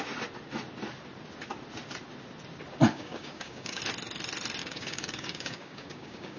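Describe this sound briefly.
Scattered small clicks, taps and metallic knocks of hand work on a bicycle: a wheel being seated in the frame and fork and a V-brake being set up with a tool.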